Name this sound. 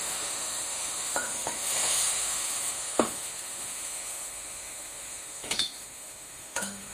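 frying pan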